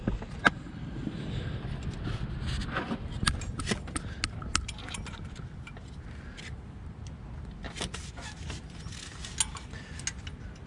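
Light clicks, taps and scrapes of a hand handling metal parts around an alternator and idler pulley in a car's engine bay, with one sharp click less than a second in, over a low steady rumble.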